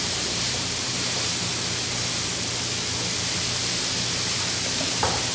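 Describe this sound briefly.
Diced bacon and sliced onions sizzling in a frying pan, a steady hiss over a faint low hum.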